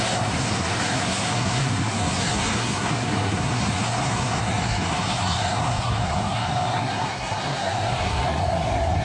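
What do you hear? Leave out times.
Boeing 787's Rolls-Royce Trent 1000 turbofan engines spooling up for takeoff.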